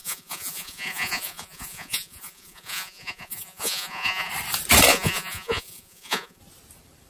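A cat moving right against the phone, making close rustling and scratching clicks, with one louder knock about five seconds in.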